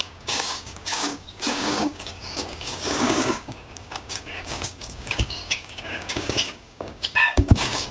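Two people loudly slurping noodles, a string of long sucking slurps one after another. A couple of low thumps near the end.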